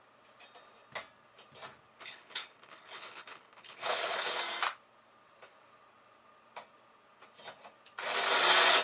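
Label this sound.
cordless drill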